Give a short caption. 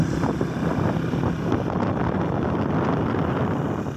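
Motorcycle engine running steadily while riding, mixed with wind and road noise.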